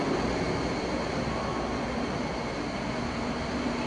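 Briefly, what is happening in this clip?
Hong Kong Light Rail car pulling out of the platform.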